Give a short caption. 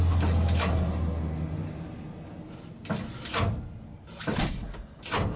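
1973 Ford F-250's 360 V8 idling with a steady low hum.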